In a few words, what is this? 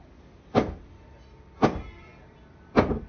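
hydraulic cylinder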